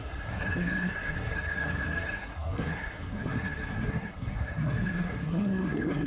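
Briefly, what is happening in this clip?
Can-Am Outlander XMR ATV's V-twin engine running under load as the quad wades through deep swamp water.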